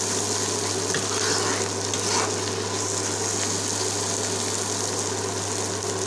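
Grated potato and egg frying in oil in a non-stick pan, a steady sizzle while a spatula stirs and scrapes through it, with a few light clicks of the spatula against the pan. A steady low hum runs underneath.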